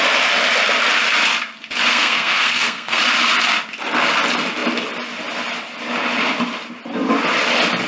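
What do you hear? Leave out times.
Crumpled packing paper crinkling and rustling as hands dig through a cardboard shipping box, in several surges with short breaks between them.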